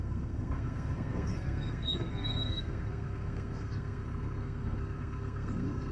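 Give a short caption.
Safari jeep's engine idling with a low, steady rumble.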